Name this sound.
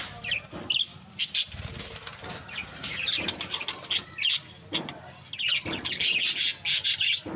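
budgie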